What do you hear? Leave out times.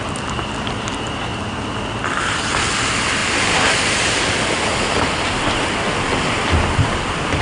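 Sugar and sulfuric acid reacting in a glass beaker.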